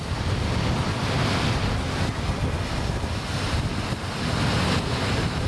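Heavy storm surf breaking and surging against sea cliffs, with strong wind buffeting the microphone. The surf swells about a second in and again around four and a half seconds in.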